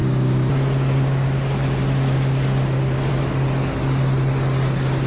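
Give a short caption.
Boat's engine running steadily at cruising speed, a loud low drone, with water rushing along the hull and wind on the microphone.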